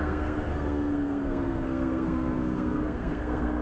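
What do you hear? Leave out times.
Honda CBR250RR motorcycle engine under way at road speed, heard from the rider's seat.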